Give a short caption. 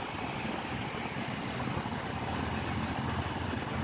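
Motorcycle engine running while riding along a road, with a dense rushing noise over it.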